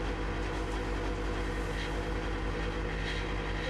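An engine idling, a steady low drone that does not change.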